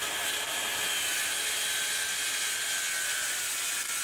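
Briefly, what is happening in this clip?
Festool HK 55 circular saw making a plunge cut along a guide rail through a timber floorboard.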